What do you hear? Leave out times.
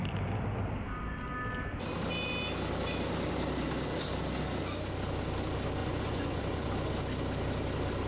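Forklift engine idling steadily, with the crinkle of a plastic snack bag and small crackers rattling as they are poured and piled on concrete.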